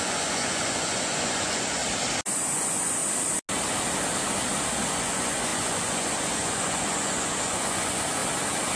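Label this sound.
stream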